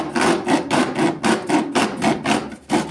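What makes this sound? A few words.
hacksaw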